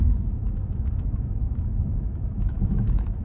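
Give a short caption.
Car driving on a wet road, picked up by a dash cam: a steady low road rumble with scattered light ticks.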